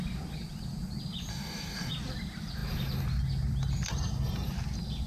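Outdoor ambience with a steady low rumble and faint, scattered bird chirps, broken by a single sharp click about four seconds in.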